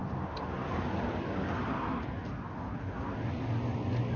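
A motor vehicle's engine running close by, a low steady hum that grows strongest near the end.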